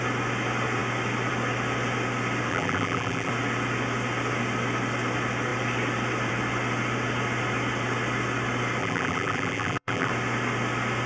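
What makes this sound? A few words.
hum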